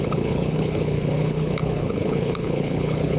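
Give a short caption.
2006 Yamaha WR250F dirt bike's single-cylinder four-stroke engine running under way at a fairly even pitch.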